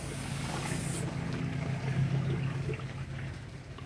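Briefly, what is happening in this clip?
Electric drum poultry plucker running with a steady motor hum while plucking quail, water from a hose spraying into the drum.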